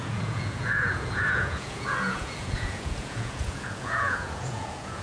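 A crow cawing four times in short calls: three close together in the first half, and one more a little past the middle.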